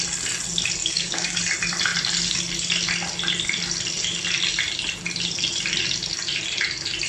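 Whole slit brinjals (eggplants) sizzling and crackling as they fry in hot oil in a kadai, a steady spitting hiss.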